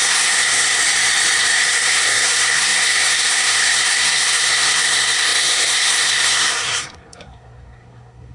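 Toilet tank fill valve refilling the tank, a loud steady hiss of water with a high whistle in it. About seven seconds in it shuts off abruptly as the tank reaches its fill level.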